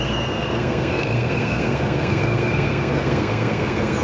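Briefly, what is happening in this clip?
Turbocharged diesel engine of an International pulling tractor running at full power while hauling a sled, with a high turbo whine above the engine note that wavers in pitch.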